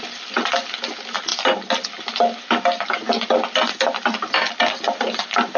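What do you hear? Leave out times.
Wooden spatula scraping and tapping against a white nonstick wok in rapid, irregular strokes as garlic, ginger, green chillies, dried red chillies and curry leaves are stirred in coconut oil. The tempering fries on low heat with a light sizzle.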